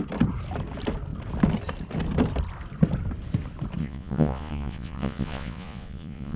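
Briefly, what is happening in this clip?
Wind rumbling on the microphone and water moving against a fishing kayak.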